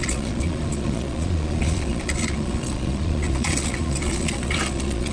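People chewing food, giving scattered small mouth clicks with one sharper click a little past halfway, over a low steady hum.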